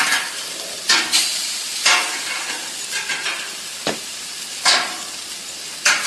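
Metal tongs clinking and scraping against a gas grill's wire rack as grilled pineapple rings are turned, several sharp clinks at uneven gaps. Under them runs a steady sizzle of food cooking on the hot grill.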